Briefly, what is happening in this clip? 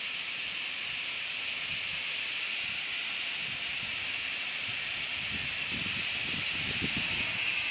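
High-velocity water spray system on a power transformer, discharging through its spray nozzles after the deluge valve is opened: a steady, loud hiss of water spray.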